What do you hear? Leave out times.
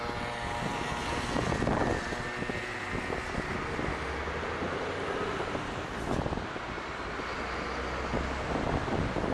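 A vehicle passing unseen near the crossing.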